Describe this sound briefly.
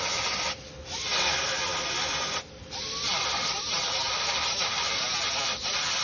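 A small pneumatic angle grinder with an abrasive disc grinding the steel inner door panel of a 1999 Ford F-150, opening the spots that give access to the driver's window motor.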